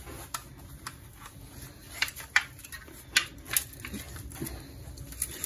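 Aviation tin snips cutting through a thin steel tin: a run of irregular sharp clicks and snips as the blades bite and shear the metal.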